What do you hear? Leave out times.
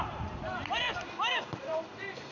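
Football players shouting short calls to each other during play.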